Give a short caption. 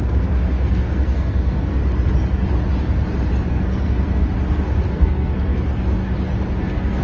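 Outdoor city-harbour ambience.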